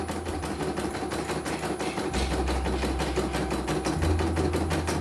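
Household embroidery machine stitching a design, its needle clicking in a fast, even rhythm over a low motor hum that shifts as the hoop moves. It is running smoothly, with no trouble.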